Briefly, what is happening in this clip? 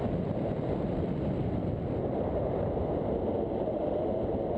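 Steady rush and rumble of wind buffeting an action camera's microphone in flight under a tandem paraglider.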